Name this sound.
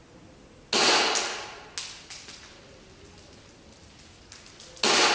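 airsoft pistol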